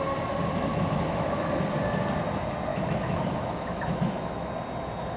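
c2c Class 357 Electrostar electric train pulling away and fading into the distance, its whine at a few steady pitches dying down over the first few seconds. Wind rumbles on the microphone.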